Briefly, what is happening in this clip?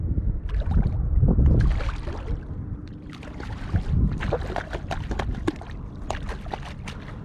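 Water sloshing and low thuds.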